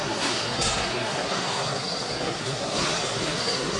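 Steady, even background noise of a large gym hall, with a short thud just under half a second in.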